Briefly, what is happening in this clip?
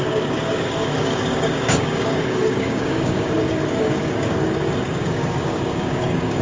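JCB 3DX backhoe loader's diesel engine running steadily, heard from inside the cab.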